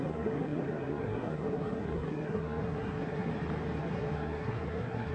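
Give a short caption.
Military field generator running steadily: a constant engine drone with a steady whining tone over it.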